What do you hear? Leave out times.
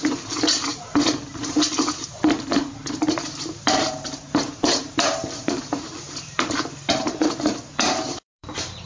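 Chickens clucking repeatedly, many short calls close together, thinning out after a short break.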